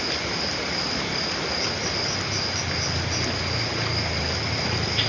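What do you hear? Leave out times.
Night insects, crickets by their sound, chirping in a steady high trill over an even background hiss.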